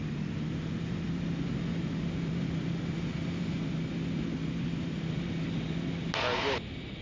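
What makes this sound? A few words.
airplane engine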